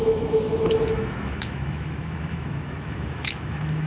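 Low rumble of city street traffic with a steady mid-pitched hum that cuts off about half a second in, and a few sharp clicks scattered through.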